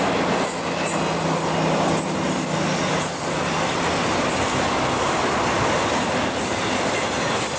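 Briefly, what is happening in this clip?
Intermodal freight cars loaded with highway trailers and containers rolling past: a loud, steady rumble and hiss of steel wheels on rail, with scattered clicks as wheels pass over the rail.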